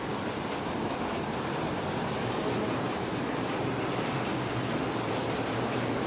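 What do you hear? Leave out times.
Rain falling steadily in a dense hiss.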